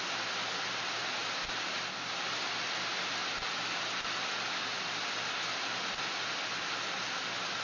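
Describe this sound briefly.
Steady rain falling.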